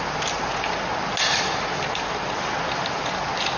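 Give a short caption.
A few light clicks and knocks from handling a Sanders manual jet ventilator while its pressure dial is turned to half a bar.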